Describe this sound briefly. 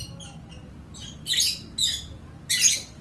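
Small birds chirping in quick, repeated clusters of short high notes.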